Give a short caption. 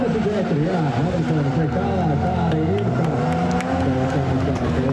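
BMW E36 drift car's engine revving hard and falling back again and again, with tyres squealing as it drifts.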